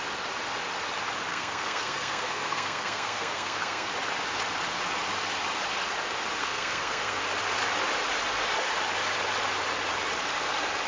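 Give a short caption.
Heavy rain pouring onto a flooded street: a steady rush of falling and running water.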